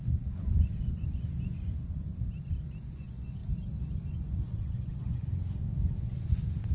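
Wind rumbling on the microphone outdoors, with faint, short high bird chirps in the first half.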